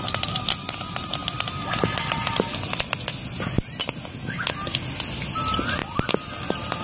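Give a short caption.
Cumin seeds and dried red chillies spluttering in hot oil in an aluminium kadai, a dense patter of small pops and crackles.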